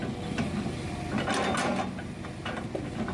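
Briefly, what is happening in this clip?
Hitachi tracked excavator's diesel engine running steadily while its log grapple sets rubberwood logs onto a truck bed, with three clusters of wooden knocks and thuds.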